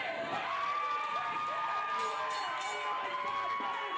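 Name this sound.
wrestling ring impacts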